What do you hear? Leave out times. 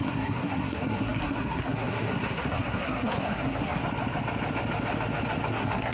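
A machine engine running steadily at idle with an even, rapid chugging pulse.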